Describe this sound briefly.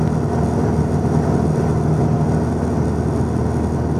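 Steady drone of a 1977 Cessna 172N's four-cylinder Lycoming O-320 engine and propeller in cruise flight, heard inside the cabin.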